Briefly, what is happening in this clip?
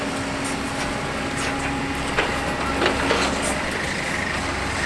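Doosan crawler excavators' diesel engines running under load while their demolition grapples work wreckage.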